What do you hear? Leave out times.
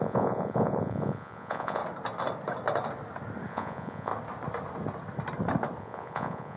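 Scuffing and knocking of a body-worn camera rubbing against the wearer's clothing as he moves.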